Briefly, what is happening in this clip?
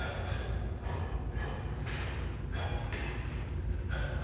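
A man breathing hard while shadowboxing.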